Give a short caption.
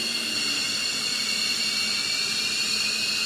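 F-15C Eagle's Pratt & Whitney F100 turbofan engines spooling up during engine start.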